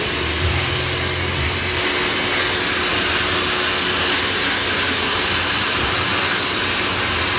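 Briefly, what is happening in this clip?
Hand-held hair dryer blowing steadily on wet hair: a loud, even rush of air over a faint steady motor hum.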